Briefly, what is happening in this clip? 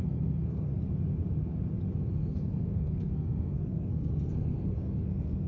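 Steady cabin noise of a jet airliner in cruise, engine and airflow noise heard through the fuselage.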